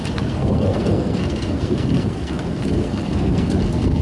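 Hurricane wind and heavy rain: a dense, constantly shifting low rumble from the gusts, with the fine ticking patter of rain over it.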